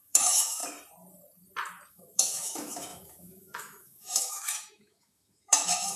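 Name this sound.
spoon and pan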